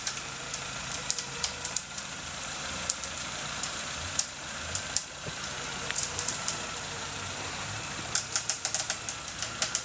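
Suzuki off-road 4x4's engine running steadily at low revs as it crawls up a steep dirt slope, with clusters of sharp crackles and clicks from twigs and stones under the tyres.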